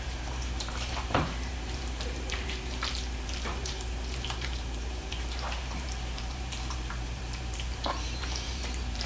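Wooden spoon spreading a creamy pasta casserole mixture in a glass baking dish: soft wet squishes and scrapes, with one sharper knock about a second in. A steady low hum runs underneath.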